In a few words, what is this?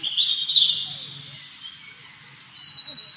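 bird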